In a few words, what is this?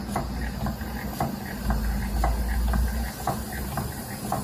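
model steam engine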